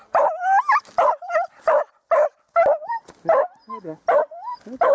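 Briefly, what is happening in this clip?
Hunting dog barking repeatedly at a den where quarry has gone to ground.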